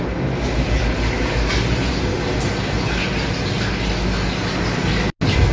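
Kitchen tap running steadily into the sink, with a short knock right at the start. The sound cuts out for an instant near the end.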